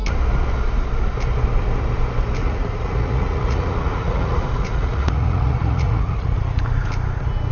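Yamaha Tracer 900 GT's three-cylinder engine running as the motorcycle rides along and slows down, mixed with wind noise on the camera.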